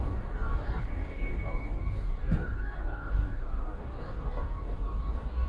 Gare dAngers Saint-Laud, Angers, France - (599) entering Gare dAngers Saint-Laud
Entering Gare d'Angers Saint-Laud.
recorded with Soundman OKM + Sony D100
sound posted by Katarzyna Trzeciak